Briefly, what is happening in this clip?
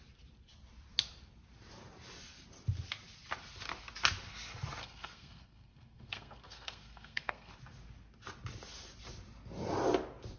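A sheet of paper being folded by hand on a table: irregular rustling and sliding, with short sharp crackles as fingers press the folds into creases.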